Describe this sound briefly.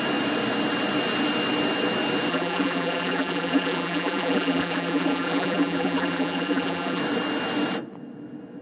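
CNC foam cutting machine running.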